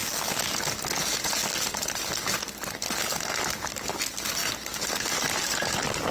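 Irregular crinkling and rustling close to the microphone.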